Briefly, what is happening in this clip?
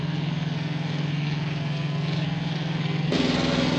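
Semi-truck diesel engine idling steadily.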